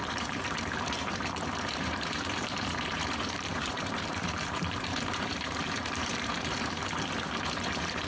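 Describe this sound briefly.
Coconut-milk broth with crab, squash and green beans simmering in a wok, a steady bubbling sizzle as the broth is boiled down to thicken.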